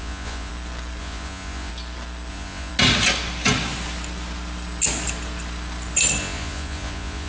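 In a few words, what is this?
altar vessels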